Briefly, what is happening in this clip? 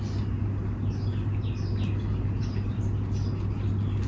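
Crab shells being picked apart by hand: scattered small cracks and wet squishing, over a steady low electrical hum, with short high chirps.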